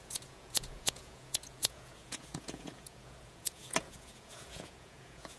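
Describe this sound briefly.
Needle-felting handwork.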